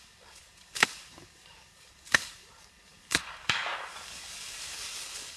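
Axe blows chopping into a young oak trunk: four sharp strikes about a second apart, then a quick fifth. After the fifth blow comes a long rustle and crackle of dry oak leaves and twigs as the tree gives way.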